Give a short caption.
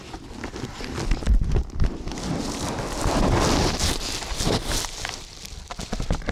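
Close-up handling noise on a lavalier microphone.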